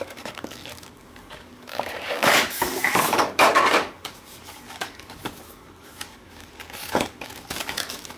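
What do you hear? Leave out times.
Unboxing rustle of plastic packaging and a cardboard box being slid apart and handled.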